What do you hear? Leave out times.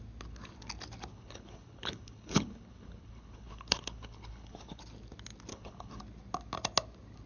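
Clear green slime squeezed and pulled out of a soft plastic bottle: irregular sticky crackles, clicks and squelches from the slime and the squeezed bottle.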